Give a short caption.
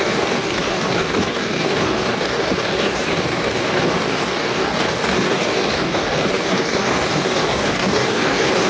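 Steady rain falling during a severe thunderstorm, a dense even hiss of drops on surfaces.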